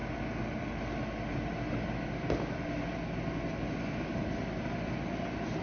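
Steady machine hum with a single short knock about two seconds in.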